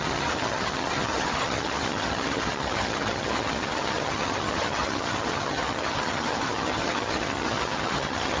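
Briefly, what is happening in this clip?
Rushing water of a rocky stream and small waterfalls, a steady full rush.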